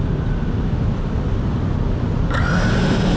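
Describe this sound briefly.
FPV drone's motors and propellers heard through its on-board GoPro.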